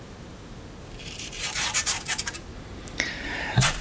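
Black mourning ribbons being torn by hand: a scratchy, rasping tear of fabric starting about a second in and lasting about a second and a half, with a fainter rustle near the end.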